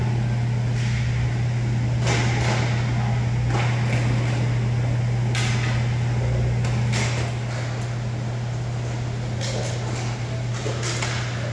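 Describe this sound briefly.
Inline hockey play on a plastic sport-court floor: hockey sticks and puck clacking in sharp, irregular knocks, over a steady low hum.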